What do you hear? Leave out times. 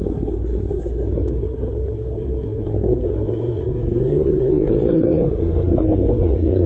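Honda NC700's 670 cc parallel-twin engine running as the motorcycle rides a rough dirt road, its note rising and falling with the throttle.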